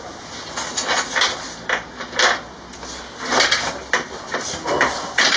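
Irregular light knocks and clicks of metal as the old exhaust system's pipes are jiggled and worked loose from the motorcycle.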